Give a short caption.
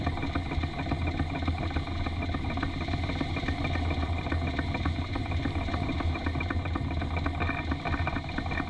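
Miniature Isle of Man-style live-steam locomotive running along the track, picked up by a camera mounted on its front: a loud, steady rumble with rapid, even beats from the exhaust and running gear.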